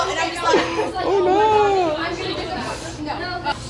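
Young people's voices chattering in a large hall, with one drawn-out vocal sound a little over a second in.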